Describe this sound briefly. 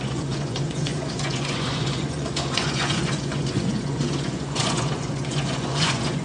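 Boiling water poured from a pot onto empty plastic bottles in a stainless steel sink: a faint steady trickle with a few brief sharper splashes.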